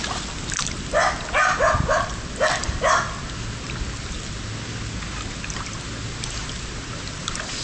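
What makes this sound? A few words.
dog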